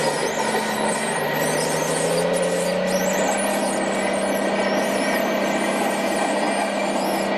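Radio-controlled model Komatsu crawler bulldozer driving on its tracks: a steady mechanical whine from its drive that wavers slowly in pitch as its speed changes.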